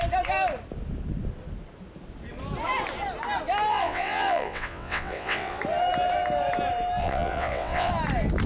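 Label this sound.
voices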